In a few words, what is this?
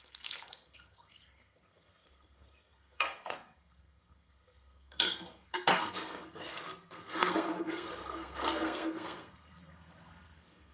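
pouring liquid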